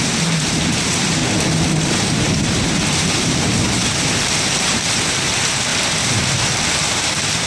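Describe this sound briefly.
Heavy rain falling steadily.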